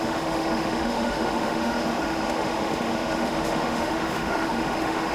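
Steady machine hum of a CNC milling machine at rest after its finishing pass, an even drone carrying a low steady tone.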